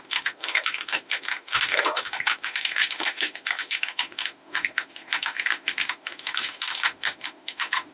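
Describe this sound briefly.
Fast continuous typing on a Yunzii X75 mechanical keyboard with a transparent case and translucent pudding-style keycaps: a dense stream of keystroke clicks with a few brief pauses.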